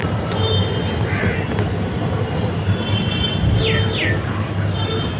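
Birds calling faintly in the background, with two quick downward-sliding calls about four seconds in, over a steady low hum.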